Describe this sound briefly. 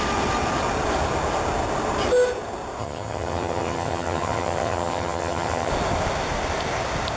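Wooden electric tram of the Sóller line running on street-embedded rails, a steady rolling rumble of wheels on track.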